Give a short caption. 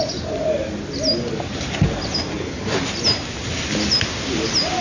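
Birdsong outdoors: a pigeon-family bird cooing over and over in low arched calls, with a small bird's short high chirps repeating between them.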